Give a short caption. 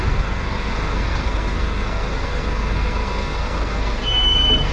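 Reversing beeper of an ambulance backing up.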